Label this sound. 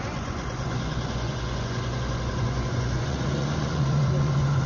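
car engine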